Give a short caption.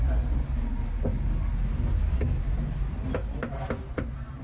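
Cleaver chopping pork on a wooden chopping block.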